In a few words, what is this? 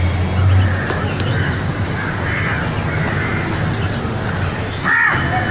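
crow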